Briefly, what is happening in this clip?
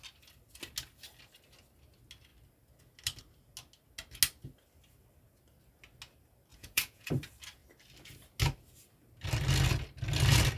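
Plastic LEGO pieces clicking and tapping as a small LEGO car model is handled.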